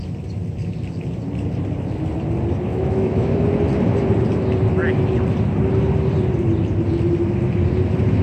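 A motor vehicle's engine running: a low rumble with a droning hum that wavers slightly in pitch, growing louder about two seconds in.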